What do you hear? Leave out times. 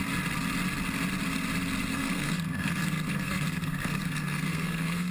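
Supercharged V8 drag-racing altered rolling down the shutdown area after a run with its parachutes out, the engine running low and steady under rushing wind.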